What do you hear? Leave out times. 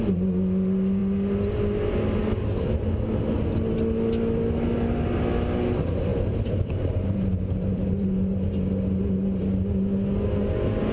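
Mitsubishi Lancer Evolution IX's turbocharged four-cylinder engine heard from inside the cabin at rally pace: its pitch climbs, drops back at each gear change, and dips briefly several times as the car lifts off for bends before pulling again.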